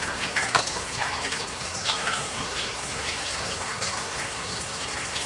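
Water dripping from the rock roof of an old coal mine into standing water on the floor: irregular single drops, several a second, over a faint steady hiss.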